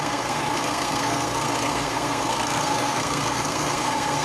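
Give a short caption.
Bench disc sander running steadily while a die-cast metal truck part is ground down against its disc. The grinding rises each time the piece is pressed on.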